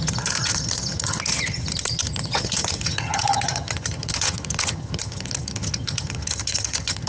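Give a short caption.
Young campfire of dry pine twigs crackling as it catches, with a dense, irregular run of sharp pops and snaps.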